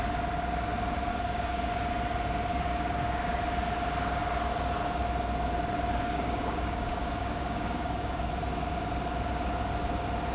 Boleslawa Chrobrego housing estate, Poznan - man sharpening knives
a man sharpening restaurant knives on an electric grinder (sony d50 internal mics)